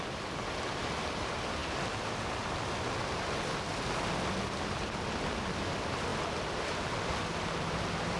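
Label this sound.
rain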